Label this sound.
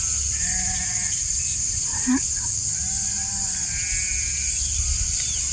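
sheep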